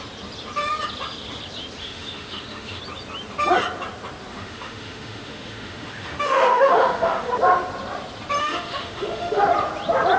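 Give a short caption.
Recorded ambience samples auditioned one after another.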